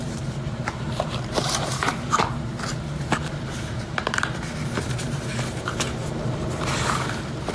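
Stock-cube packaging handled and set down on a cloth: foil-wrapped cubes and small cardboard boxes giving soft rustles and crinkles with a few sharp taps, including a quick cluster of taps about four and a half seconds in.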